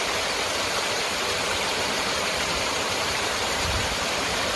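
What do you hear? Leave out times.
Small stream waterfall pouring over a rock ledge into a pool: a steady rush and splash of falling water.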